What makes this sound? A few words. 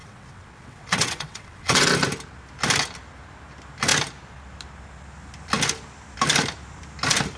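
dirt bike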